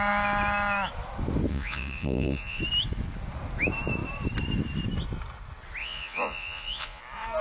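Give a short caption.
A herd of Hereford and Angus cross steers and heifers mooing, one call after another with some overlapping.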